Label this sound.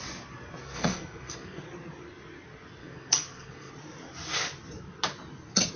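window seal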